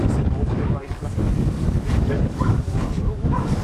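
A dog barking a few short times, over a low rumble of wind on the microphone.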